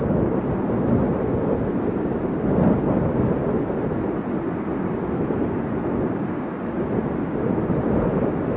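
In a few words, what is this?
wind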